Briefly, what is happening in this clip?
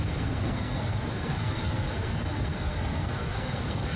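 Steady low rumble of distant city traffic, even throughout with no single vehicle standing out.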